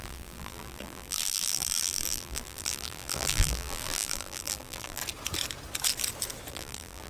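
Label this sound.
fish splashing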